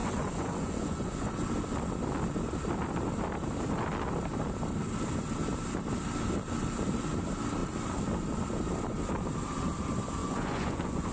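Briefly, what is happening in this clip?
Strong wind buffeting the microphone on a moving motorcycle, over the bike's engine and road noise.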